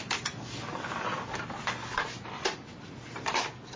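A series of short, sharp clicks and light knocks at irregular intervals, about seven in all, the loudest a close pair near the end, with a soft rustling about a second in.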